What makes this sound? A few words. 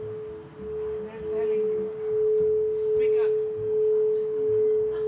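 singing bowl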